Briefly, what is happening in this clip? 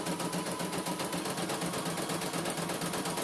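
CNY E900 computerized embroidery machine stitching steadily, its needle clattering in a rapid, even rhythm.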